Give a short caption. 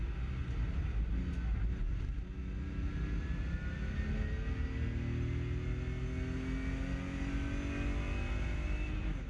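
BMW E30 race car's engine heard from on board at racing speed, climbing in pitch in steps as it pulls through the gears.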